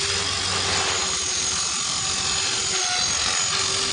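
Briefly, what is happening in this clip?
Align T-Rex 450 electric RC helicopter hovering: the steady high whine of its motor and gears over the hum of the rotor blades, the hum shifting in pitch now and then. There is a ticking that comes from a very slightly bent main shaft.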